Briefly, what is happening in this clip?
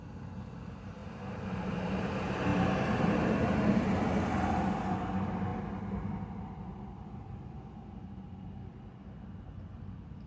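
Steady low engine hum.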